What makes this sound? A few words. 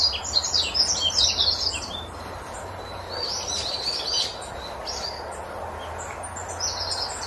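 songbird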